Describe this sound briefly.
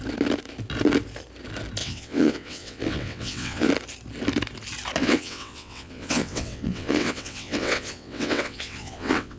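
A block of refrozen carbonated ice being bitten into and chewed close to the microphone.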